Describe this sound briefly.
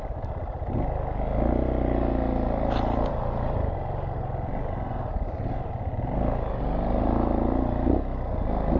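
Dual-sport motorcycle engine running steadily while being ridden along a rough sandy dirt trail.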